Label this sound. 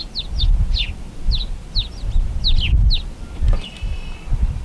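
chick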